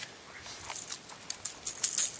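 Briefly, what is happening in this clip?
Irregular splashing and trickling of water at the side of a boat.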